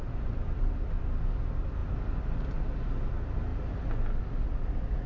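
A Mahindra Thar's turbo-diesel engine running steadily at low speed as the 4x4 crawls through a dirt trench, heard from inside the cabin as a low, even drone.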